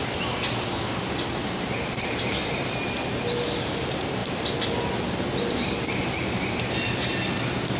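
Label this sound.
birds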